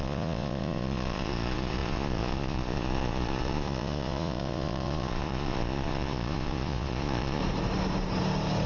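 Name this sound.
motorcycle engine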